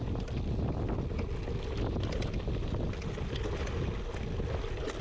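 Carbon gravel bike ridden over a rough dirt trail: steady tyre rumble and wind buffeting the microphone, with frequent small clattering knocks of the chain slapping the low-dropped chainstay over the bumps.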